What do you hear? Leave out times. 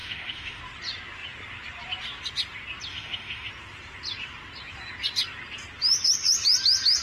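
Bank myna calling.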